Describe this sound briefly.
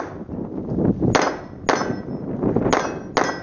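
CZ Shadow 2 9mm pistol fired in rapid pairs.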